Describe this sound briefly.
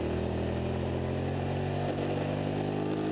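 Suzuki race motorcycle's engine heard from an onboard camera at racing speed. The revs climb and fall through the gears and corners.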